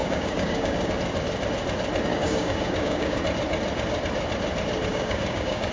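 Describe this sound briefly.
Diesel locomotive engine idling steadily at a station platform, a constant low-pitched running sound.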